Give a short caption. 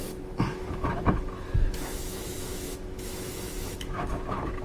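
Iwata HP-C gravity-feed airbrush spraying paint, a hiss that stops and starts several times as the trigger is let off and pulled again. A few faint knocks are mixed in.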